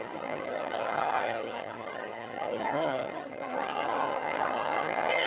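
Crowd of spectators chattering: many voices talking over one another, none clearly picked out.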